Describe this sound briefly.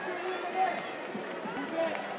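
Crowd chatter in a large sports hall: many overlapping voices at a fairly steady level, with no single speaker standing out.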